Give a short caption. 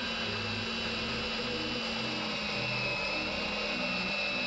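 DeWalt 18V XR cordless drill running steadily, driving a self-drilling screw through a plastic seal into the filter box.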